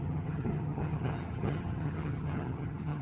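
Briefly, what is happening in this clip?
Double-stack intermodal freight cars rolling across a steel truss railroad bridge.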